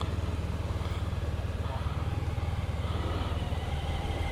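Motorcycle engine running steadily at low revs, a constant low drone with no revving.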